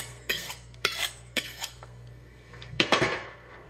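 Knife blade being drawn along a steel honing rod, sharp scraping strokes about twice a second. After a short pause comes a louder, longer stroke about three seconds in, and one more near the end.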